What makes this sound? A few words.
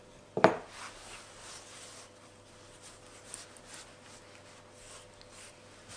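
hands on dough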